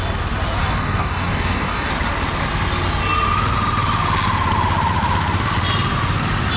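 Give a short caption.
Busy street traffic of auto-rickshaws and scooters running, with vehicle horns tooting in short beeps several times and voices of passers-by.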